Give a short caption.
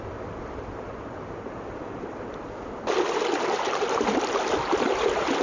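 Gallatin River water rushing steadily over shallow riffles.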